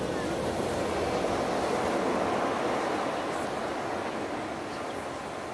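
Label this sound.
loudspeaker soundtrack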